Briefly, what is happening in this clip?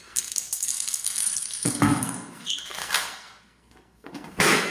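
A home-made Rube Goldberg chain-reaction machine running: a long run of clattering and small knocks as dominoes and other small objects tumble and hit hard surfaces.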